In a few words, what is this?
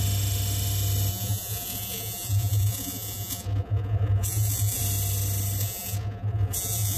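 disc sander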